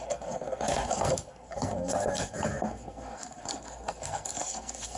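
A cardboard hobby box being opened and its foil-wrapped card packs handled: a few sharp clicks and taps, loudest about a second in, with light rustling of packaging.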